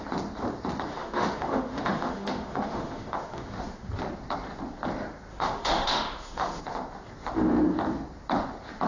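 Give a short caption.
Footsteps on a wooden stage floor.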